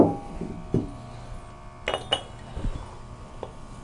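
Metallic clinks and clicks of a gas regulator and hose being disconnected from a calibration gas cylinder: a sharp clink with a short ring at the start, another about a second in, and a few lighter clicks around two seconds in.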